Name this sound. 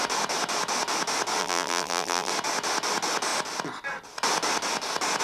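radio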